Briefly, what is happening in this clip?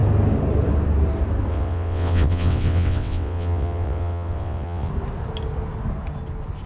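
A steady low rumble.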